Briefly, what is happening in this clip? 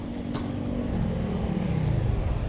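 A motor vehicle's engine running on the road.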